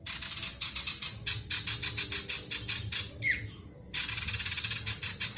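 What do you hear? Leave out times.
Male common iora (sirtu) singing in full rapid fire.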